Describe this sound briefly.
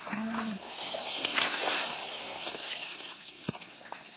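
Splashing and churning in shallow muddy pond water as fish are grabbed by hand and thrash.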